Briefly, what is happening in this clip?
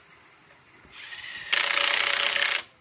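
Impact wrench hammering in four short trigger bursts, one long and three shorter, with quiet gaps between them.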